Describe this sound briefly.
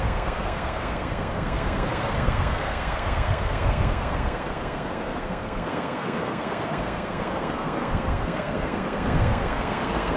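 Strong gusty wind hitting the microphone over the steady rush of a rocky mountain stream.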